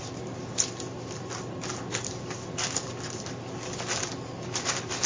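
Hands massaging wet plaster of Paris bandage onto a foot cast: faint, irregular wet squishing and smoothing noises over a low steady hum.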